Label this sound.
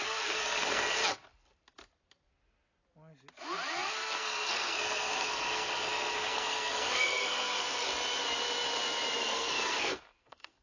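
chainsaw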